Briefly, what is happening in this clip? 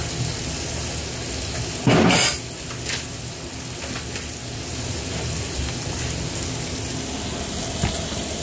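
Meatballs sizzling steadily in a frying pan, with scattered sharp clinks and knocks of a metal ice cream scoop against a stainless-steel mixing bowl.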